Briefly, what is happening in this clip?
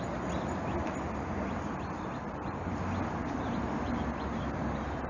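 Steady outdoor background noise: a thin, steady high-pitched tone over a low rumble.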